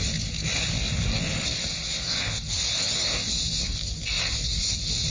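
Wind blowing hard over the microphone, with crunching and scraping of packed snow as a person crawls through a hole into a snow cave.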